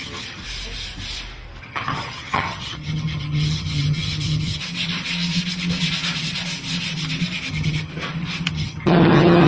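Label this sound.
woodworking tools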